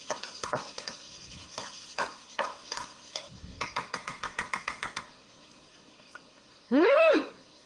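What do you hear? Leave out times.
Wooden spoon and kitchen scissors knocking, scraping and clinking against glass bowls while mixing seasoned pollock roe.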